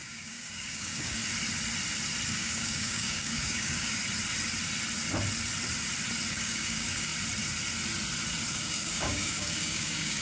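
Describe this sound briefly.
A WD Austerity saddle-tank steam locomotive hissing steam.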